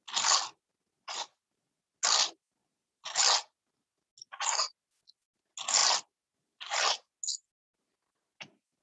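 Pencil being twisted in a small handheld sharpener: rough scraping strokes about once a second, eight or so in a row, then a small click near the end.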